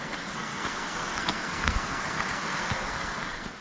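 A steady rushing noise, with a few faint crunches of footsteps on a gravel track and a low bump about halfway through.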